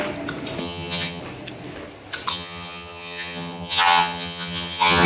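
A person chewing food with small wet mouth clicks, a short rush of breath about three and a half seconds in, then a brief voiced hum near the end.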